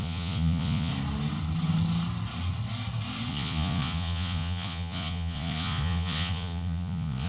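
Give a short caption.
Several six-cylinder demolition derby car engines revving hard and repeatedly, their pitches rising and falling over one another as the cars spin and push.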